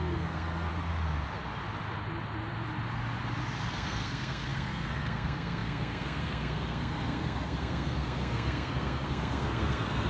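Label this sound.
RC airplane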